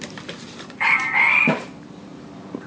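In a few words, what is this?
greeting card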